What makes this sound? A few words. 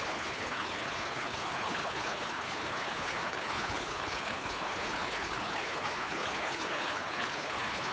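creek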